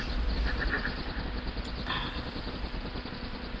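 Steady low hum with a faint hiss of background noise during a pause in talk, with one faint short sound about two seconds in; a voice starts speaking just at the end.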